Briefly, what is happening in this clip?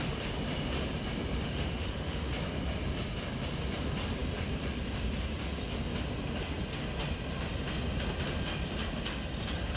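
Freight train of covered hopper cars rolling past close by, the loud, steady noise of its steel wheels running on the rails.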